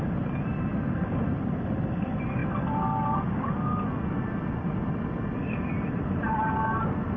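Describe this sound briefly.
Harley-Davidson touring motorcycle's V-twin engine running at steady cruising speed, mixed with wind and road noise.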